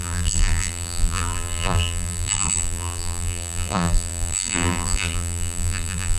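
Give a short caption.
Irregular metallic clinks and clicks of an adjustable wrench gripping and turning on a ceiling fan's steel motor head and shaft, with a few short scrapes, as the head is loosened to open the fan.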